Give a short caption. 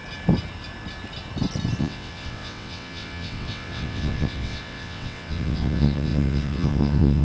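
Union Pacific diesel locomotives heading an empty coal train, approaching from a distance.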